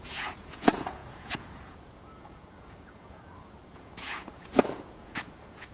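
A tennis ball struck hard with a racket twice, about four seconds apart, each sharp hit preceded by a brief swishing sound. Fainter pops of the ball landing or being hit back follow each stroke.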